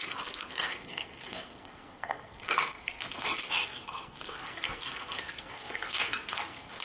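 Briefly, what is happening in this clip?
Weimaraner puppy chewing a raw chicken wing held in a hand: irregular wet crunching and clicking as its teeth work on the bone and skin, with a few louder crunches.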